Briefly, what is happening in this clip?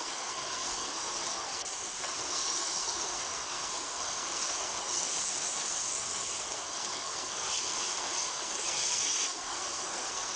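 Sandblasting cabinet nozzle hissing steadily as aluminum oxide media blasts old paint off a Duncan parking meter's cast housing.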